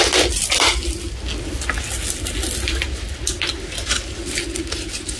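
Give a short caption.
Gloved hands rustling and pressing soil and small pebbles around a potted plant.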